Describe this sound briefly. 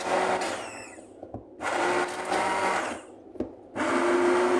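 Electric stick blender puréeing a thick cooked sauce in a pan.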